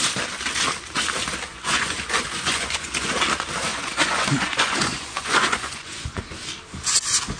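Footsteps crunching on a thin layer of snow and ice, an irregular crackle of many small steps.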